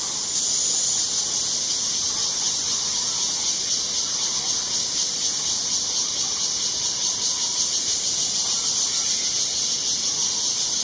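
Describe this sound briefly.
Steady, high-pitched drone of an insect chorus that runs on without a break.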